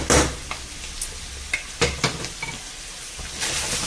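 Wooden spatulas knocking and scraping against a frying pan in the first moment, then minced meat and chopped vegetables frying with a faint sizzle and a few light clicks.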